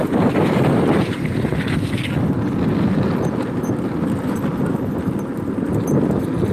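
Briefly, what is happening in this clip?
Wheels of a dog-pulled rig rolling fast over asphalt: a steady rolling noise with a rapid rattle.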